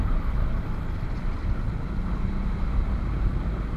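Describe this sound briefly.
Motorcycle running at road speed, heard through a rider's microphone with a heavy wind rumble and a steady engine note that wavers slightly up and down.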